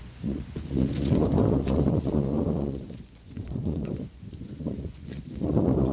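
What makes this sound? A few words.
wind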